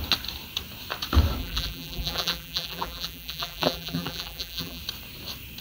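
A horse backing out of a stock trailer: a hollow hoof thump on the trailer floor about one and a half seconds in, then light scattered hoof steps on snowy ground.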